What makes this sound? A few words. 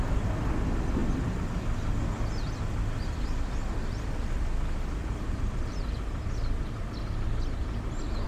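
vehicle engine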